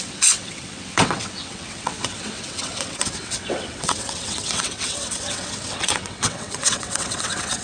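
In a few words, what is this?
hiss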